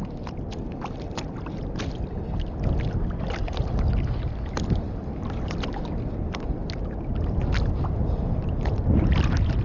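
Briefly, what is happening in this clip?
Sea water lapping and slapping against a sit-on-top kayak hull, with wind rumble on the microphone and scattered sharp ticks of small splashes.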